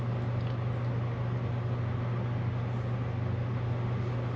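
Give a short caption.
A steady low machine hum.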